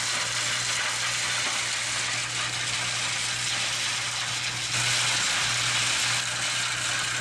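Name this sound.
flail mulcher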